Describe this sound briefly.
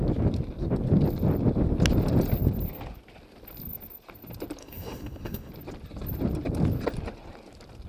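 Mountain bike descending a loose slate and rock trail: tyres crunching and rumbling over stones, with frequent sharp clicks and knocks from the bike as it rattles over the rocks.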